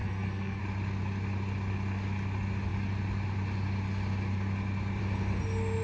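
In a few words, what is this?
garbage truck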